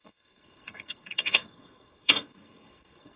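A few faint computer keyboard keystrokes: a quick cluster of clicks in the middle, then one more sharper click a little later.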